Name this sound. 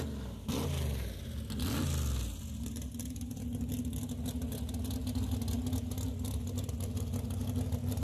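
dragster engine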